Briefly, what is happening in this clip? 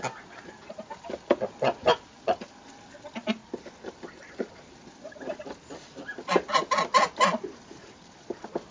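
Domestic white geese calling in short runs of quick honks.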